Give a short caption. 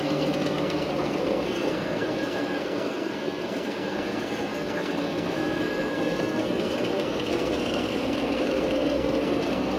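City transit bus running, heard from inside the passenger cabin: a steady engine hum with road and cabin noise.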